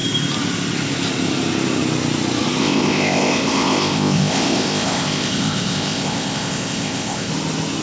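A motor vehicle's engine running steadily, growing louder to about three and a half seconds in and easing off a little after, as of a vehicle passing by.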